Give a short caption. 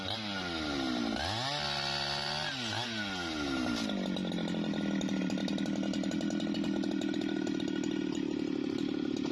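Jonsered two-stroke chainsaw cutting through a felled tree trunk.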